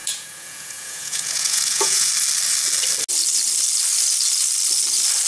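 Margarine melting and frying in a hot pan, starting quietly and building over about a second into a loud, steady sizzle. A single clink comes just before the sizzle rises.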